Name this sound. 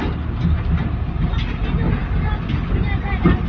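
truck engine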